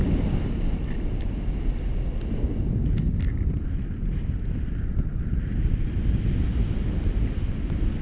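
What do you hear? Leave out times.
Wind from a paraglider's flight buffeting the microphone of a pole-mounted camera.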